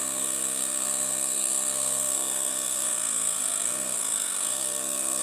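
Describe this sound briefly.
Miniature brass twin-cylinder steam engine running on compressed air at about 3 to 6 psi. A faint air hiss comes first.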